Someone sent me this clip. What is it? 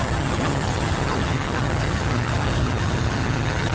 Soundscapes > Urban
City sounds of Tolmin (Slovenia) Sunday 8am by Church bell
It was recorded by IPhone 15 in city Tolmin (Slovenia), on sunday morning at 8am in midsummer.
Bell, church, City, morning, People, Slovenia, Street, talks, Tolmin